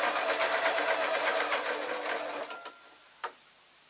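Domestic electric sewing machine stitching at a fast, steady speed for about three seconds, then stopping. A single sharp click follows about half a second later.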